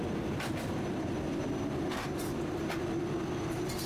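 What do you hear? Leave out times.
Steady, loud cabin roar of a Boeing 787 Dreamliner in flight, the even rumble of airflow and engines heard inside the passenger cabin.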